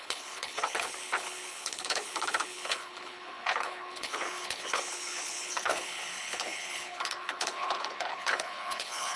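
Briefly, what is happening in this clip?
Irregular sharp clicks and knocks, with a few louder knocks, from hand carpentry work on the timber rafter feet: tools and timber being handled and set against the wood on scaffold boards.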